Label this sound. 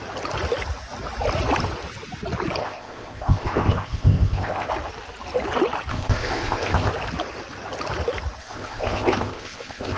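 wading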